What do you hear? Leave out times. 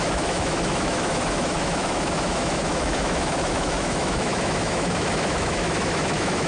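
Steady, unchanging drone and rush of the aircraft filming from overhead, heard from inside it. The missile strike on the ship below makes no audible blast.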